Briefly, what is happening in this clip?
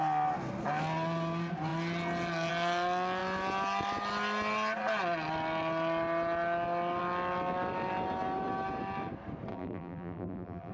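Mitsubishi Lancer's four-cylinder engine lapping a race circuit.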